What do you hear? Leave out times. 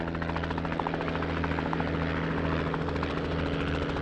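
Robinson R44 helicopter coming in to land: its piston engine and the rapid beat of its rotor run steadily, growing louder as it approaches.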